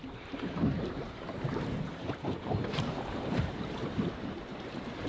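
Wind buffeting the microphone and water lapping against the hull of a drifting fishing boat, with a few scattered light knocks.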